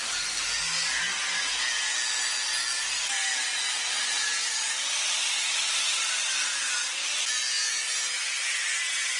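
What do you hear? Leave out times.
Corded angle grinder cutting through the steel casing of a scooter exhaust silencer: a steady, harsh grinding whose motor pitch wavers as the disc bites.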